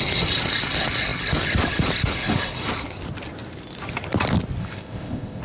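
A fishing reel being cranked fast, a steady gear whir for about three seconds. After it come a few sharp knocks, loudest about four seconds in.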